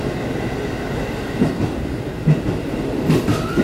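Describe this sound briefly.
Diesel railcar running at speed, heard from inside the driver's cab: a steady engine and rail rumble.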